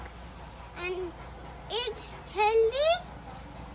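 A young child's high voice in a few short utterances, over a steady high-pitched drone of insects.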